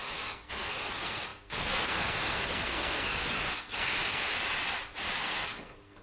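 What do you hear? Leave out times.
Compressed air from a shop compressor hose hissing at a bicycle wheel's tyre valve in a run of short and longer bursts, filling the new front inner tube.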